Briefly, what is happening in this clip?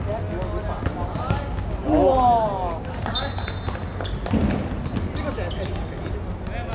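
Football being kicked and bouncing on a hard outdoor court in a five-a-side game, sharp thuds scattered through, over players' shouts and calls.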